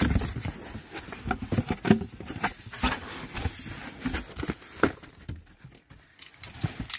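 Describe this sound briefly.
Cardboard being handled: flaps rustling and scraping, and boxes knocking and sliding as smaller cartons are lifted out of a large shipping box.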